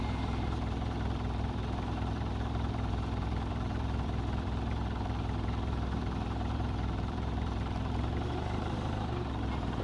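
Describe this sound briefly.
An engine idling steadily.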